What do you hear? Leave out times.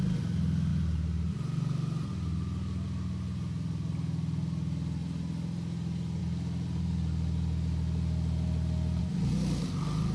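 A thump.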